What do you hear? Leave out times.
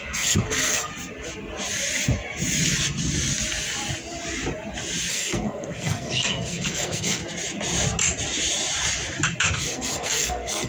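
Toothbrush scrubbing a wooden bed frame in repeated rubbing strokes, with a few light knocks against the wood.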